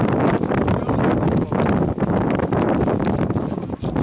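Wind buffeting the microphone, a loud, gusty rumble with rapid uneven flutter.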